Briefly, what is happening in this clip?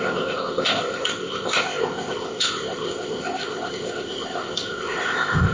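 A person eating lomi noodle soup: wet chewing and scattered mouth smacks.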